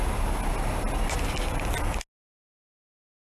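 Steady outdoor background noise on an empty railway platform, mostly a low rumble, with a couple of faint clicks. It cuts off to dead silence a little over one and a half seconds in.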